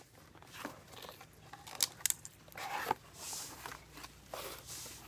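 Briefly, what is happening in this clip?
Cardboard shipping box being opened and handled by hand: flaps rustling and scraping.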